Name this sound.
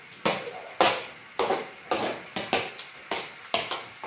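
spoon and pot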